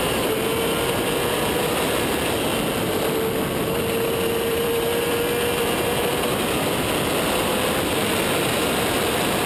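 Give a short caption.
Motorcycle engine heard from an onboard camera.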